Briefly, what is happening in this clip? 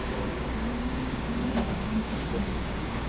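Steady low hum and rumble of background machinery, with a couple of faint taps of a slicing knife against the cutting board.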